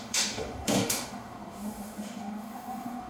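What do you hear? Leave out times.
Metal door of a circuit-breaker panel being pushed shut and latched: several sharp clicks and knocks.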